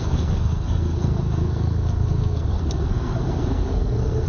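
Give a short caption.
Steady low rumble of passing road traffic.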